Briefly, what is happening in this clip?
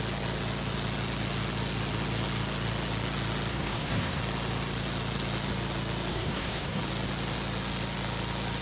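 Mobile pressure washer running steadily: the hiss of the high-pressure jet striking concrete over the steady drone of its 13 hp Honda petrol engine driving the pump.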